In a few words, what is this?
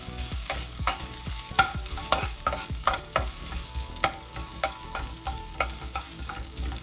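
stir-frying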